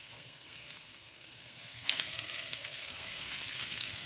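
Vegetables stir-frying in hot oil in a wok, a soft sizzle that turns louder about two seconds in, with scattered crackling pops.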